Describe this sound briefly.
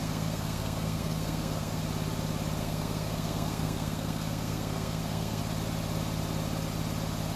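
Antique circular sawmill's engine running steadily at a constant pace, with no cut under way.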